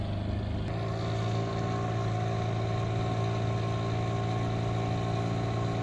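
Speedboat engine running steadily, its note changing about half a second in.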